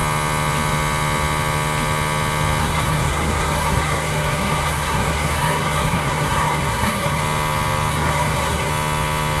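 Small airbrush compressor running steadily with air hissing from the airbrush as alcohol ink is sprayed.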